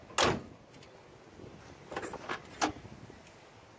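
Steel door of a 1959 Chevrolet Impala being opened: a loud clunk about half a second in, then three lighter clunks a couple of seconds later.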